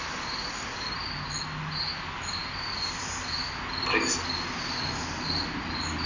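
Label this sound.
cricket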